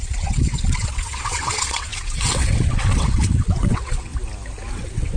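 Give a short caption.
Muddy shallow water sloshing and splashing as men wade through it and drag a hand fishing net.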